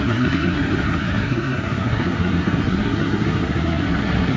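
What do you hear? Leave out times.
Kubota RT120 power tiller's single-cylinder diesel engine running steadily while pulling a trailer loaded with rice sacks through mud.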